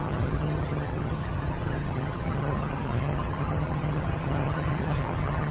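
Steady low rumble of a vehicle engine running, with a faint hum that comes up in the middle.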